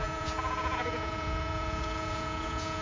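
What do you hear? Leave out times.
Train running with a low rumble under two short wavering animal calls.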